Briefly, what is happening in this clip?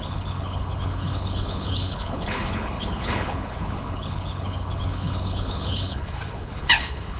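Birds calling.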